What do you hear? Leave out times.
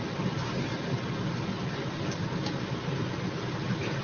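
Steady low hum with an even hiss over it from a gas stove burning under a wok of simmering tomato sauce.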